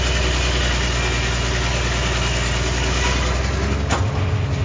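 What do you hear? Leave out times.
Vintage Frick circular sawmill, driven by a Minneapolis-Moline six-cylinder 605 cubic inch engine, ripping a hickory log.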